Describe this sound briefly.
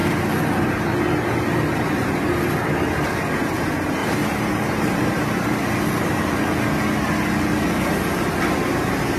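Sawdust screening machinery running: a steady mechanical drone with a constant low hum.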